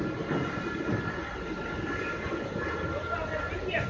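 An automatic fabric spreading and cutting machine running: a steady mechanical rumble with a thin, even whine.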